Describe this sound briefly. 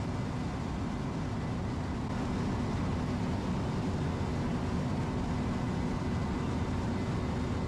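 Heavy harvest machinery running steadily: a corn combine and a tracked tractor under load, a constant engine drone with faint steady whining tones.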